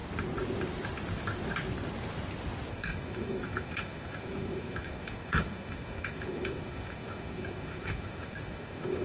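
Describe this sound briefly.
Sparse, faint metallic clicks and ticks of a lock pick and tension tool working the pins of an ASSA 6000 lock cylinder during single-pin picking.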